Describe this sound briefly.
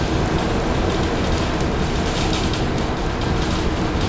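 Inside a Scania K230UB city bus under way: the Scania DC9 five-cylinder diesel running steadily beneath road and tyre noise, with frequent small rattles from the body and fittings.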